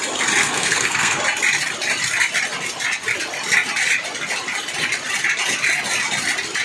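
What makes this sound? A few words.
hail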